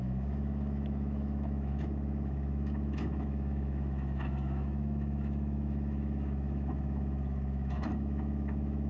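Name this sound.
skid steer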